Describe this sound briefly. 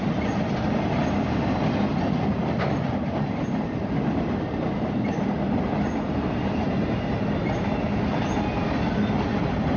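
Freight train rolling steadily past, its cars' wheels clicking over the rail joints with a continuous loud rolling noise.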